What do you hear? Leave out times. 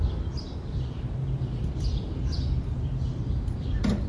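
Small birds chirping faintly now and then over a quiet background.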